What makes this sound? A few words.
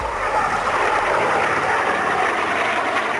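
jet aircraft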